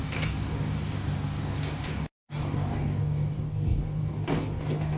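The diesel engine of a Caterpillar 326F excavator running steadily. The sound cuts out for a moment a little over two seconds in, and there is a knock about four and a half seconds in.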